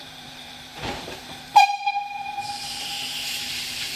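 Narrow-gauge steam tank locomotive getting under way: a single short, loud ringing note about two seconds in, then a hiss of steam from the cylinder drain cocks that keeps getting louder.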